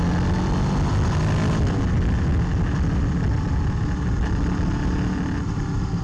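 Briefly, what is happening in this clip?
Motorcycle engine heard from a camera mounted on the bike while riding, its pitch rising and falling with the throttle, over rushing wind on the microphone.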